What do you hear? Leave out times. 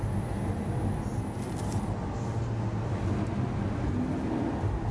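Lamborghini Aventador's V12 engine heard from inside the cabin, running under light throttle in slow traffic, its pitch rising and falling a few times as the car pulls away and eases off.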